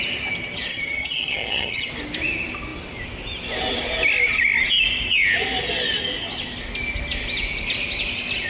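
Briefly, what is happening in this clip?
Songbirds singing: repeated runs of quick, high chirps that come and go in bursts, over a faint steady hum.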